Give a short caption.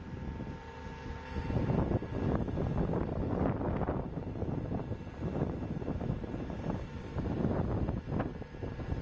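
Diesel engine of a digger derrick truck (International DT530 inline-six) running steadily to power the hydraulic boom while it is operated from the bed controls, with a steady whine of several high tones over the engine drone.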